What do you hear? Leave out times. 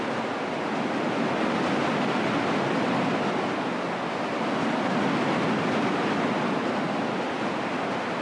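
Ocean surf.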